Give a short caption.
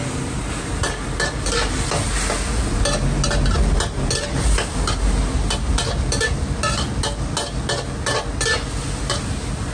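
Stir-frying in a wok.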